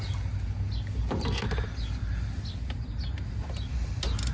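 A few faint, sharp metallic clicks of a ratchet and socket being fitted onto a cylinder head bolt, one pair about one and a half seconds in and one near the end. Faint bird chirps in the background.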